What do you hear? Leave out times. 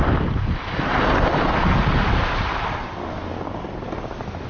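Wind rushing over the microphone during a downhill run on a groomed ski slope, mixed with the scrape of edges sliding over packed snow.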